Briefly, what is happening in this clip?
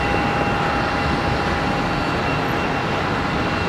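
Airbus A380-861 airliner climbing out under takeoff thrust, its four Engine Alliance GP7200 turbofans giving steady jet noise with thin whining tones.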